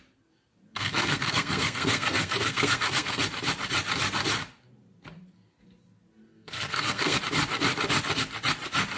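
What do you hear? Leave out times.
Carrot being grated on a stainless steel box grater.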